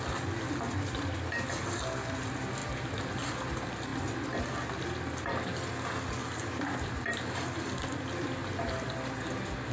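Thick chicken gravy sizzling in a nonstick kadai as a spatula stirs ghee and garam masala into it, scraping through the pan with a few sharp taps of the spatula against the pan.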